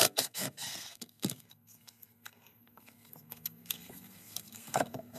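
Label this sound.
screws, cordless driver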